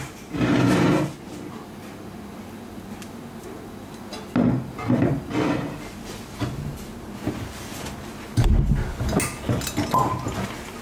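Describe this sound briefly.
Handling noise of objects on a wooden tabletop.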